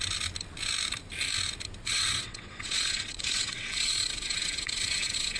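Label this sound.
carabiner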